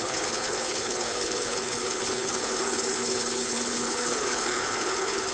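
Recorded stock-car race engines running at speed, a steady dense drone from a race soundtrack.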